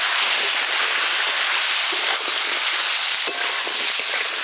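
Potato and pointed gourd pieces sizzling steadily as they fry in oil in an aluminium kadai, stirred with a metal spatula that knocks against the pan a couple of times late on.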